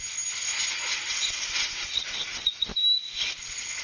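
Compressed-air blow gun hissing steadily as it blows scraped gasket debris off the engine block around the distributor bore, with a thin whistle above the hiss.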